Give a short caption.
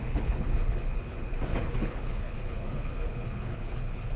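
Seibu 2000 series electric train heard from inside the car.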